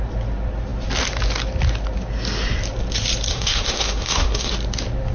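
Foil wrapper of a 2015-16 Fleer Showcase hockey card pack crinkling and tearing as it is opened by hand, a run of sharp crackles starting about a second in and stopping shortly before the end.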